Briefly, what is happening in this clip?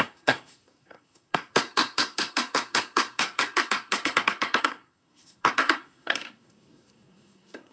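A hammer knocking a wooden joint of a chair frame together: two blows.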